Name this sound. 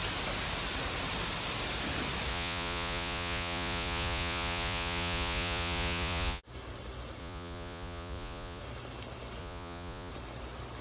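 hailstorm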